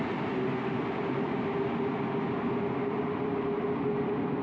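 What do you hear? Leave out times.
Santiago Metro NS93 rubber-tyred train departing the platform.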